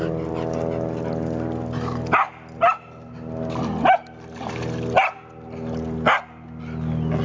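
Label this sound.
dog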